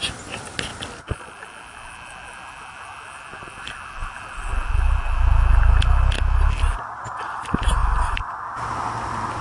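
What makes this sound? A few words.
insects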